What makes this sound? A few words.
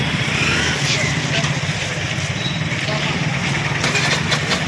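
street traffic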